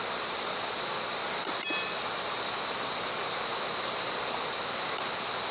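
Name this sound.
plastic packaging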